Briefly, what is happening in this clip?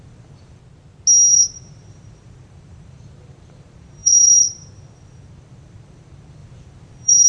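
Satel CA6 alarm keypad beeping: a quick triple beep as the code is entered with the # key.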